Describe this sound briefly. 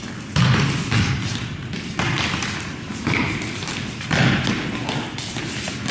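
Indoor soccer ball being kicked and thudding off the gym floor and walls.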